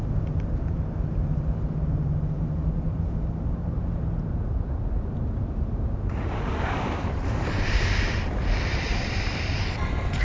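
Steady low rumble of a car's interior with traffic outside. A faint low hum runs for the first few seconds, and from about six seconds in a louder hiss comes in, breaking briefly near the end.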